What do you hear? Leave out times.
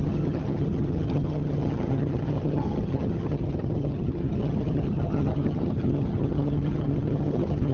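Steady low drone of a boat's diesel engine running under way, with wind buffeting the microphone.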